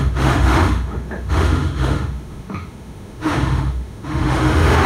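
A man breathing heavily a few times, about four soft breaths, over a faint steady low hum.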